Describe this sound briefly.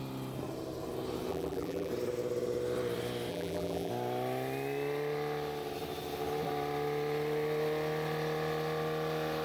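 Kawasaki Ninja ZX-14R inline-four through a Voodoo short full exhaust, cruising at low speed.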